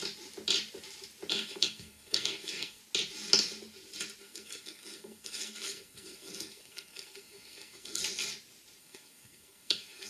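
Small metal rig parts (a stainless split ring, the wire corkscrew and treble hooks) clicking and scratching against each other in the fingers as the split ring is worked onto the corkscrew: irregular light ticks, a few a second.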